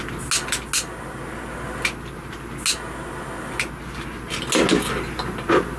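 Brass and glass parts of a Highmount Forest Hill candle lantern clicking and tapping as they are handled and fitted together: a scattering of light, separate clicks a second or so apart.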